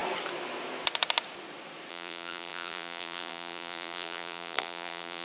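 Steel brick trowel knocking on a freshly laid brick set in mortar: a quick run of five sharp taps about half a second in, then a few lighter scattered clicks and a single sharper knock later on.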